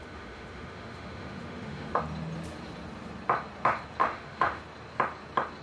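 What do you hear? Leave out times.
Kitchen knife knocking on a wooden cutting board while cutting an avocado.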